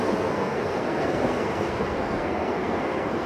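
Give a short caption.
Steady rushing of a fast mountain river running over rocks and riffles.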